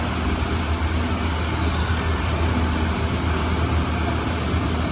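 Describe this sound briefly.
Observation-tower elevator climbing its shaft: a steady low hum and rumble of the lift running without letting up.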